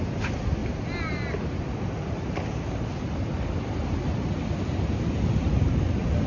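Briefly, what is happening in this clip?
Steady rumble of ocean surf and wind on the microphone.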